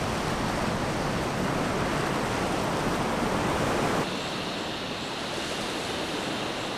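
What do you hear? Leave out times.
Ocean surf breaking and washing on a beach, a steady rushing noise.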